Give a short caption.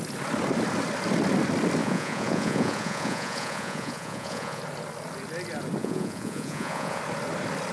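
The Goodyear blimp's propeller engines running on the ground, mixed with the voices of people standing nearby.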